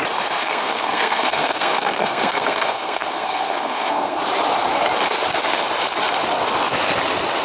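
Dry grass brush of a hunting blind rustling and crackling steadily, with many small clicks, as hunters shift inside it.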